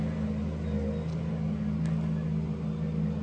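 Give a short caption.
Bomag BW226DH-4 single-drum roller's diesel engine running steadily as the machine drives slowly.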